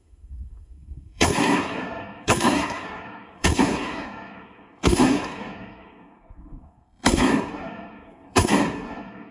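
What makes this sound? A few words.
rifle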